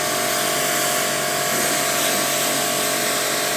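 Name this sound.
pressure washer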